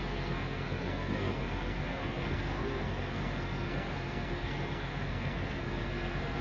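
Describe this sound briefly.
Diesel multiple unit's engine running with a steady low drone as the train rolls slowly toward the platform.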